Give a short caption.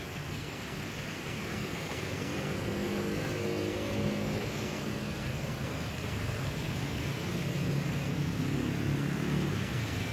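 Extremely heavy rain pouring down steadily onto a flooded street and pavement.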